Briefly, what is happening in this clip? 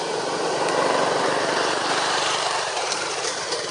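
Outdoor background hiss with a faint steady high whine, as vehicles pass by.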